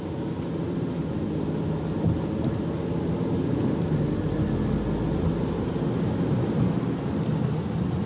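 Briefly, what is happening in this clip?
Steady low car engine and road rumble heard from inside the cabin of a car moving slowly in traffic, with a few faint clicks.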